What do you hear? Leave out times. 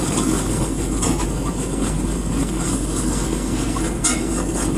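Pallet stretch-wrapping machine running, its turntable drive rotating a loaded pallet as it is wrapped in stretch film.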